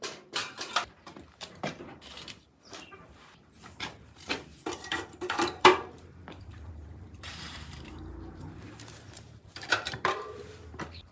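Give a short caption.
Water poured from a metal bucket into a samovar.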